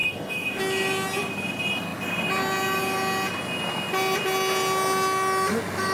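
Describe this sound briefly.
Horns honking in several long held blasts, one after another.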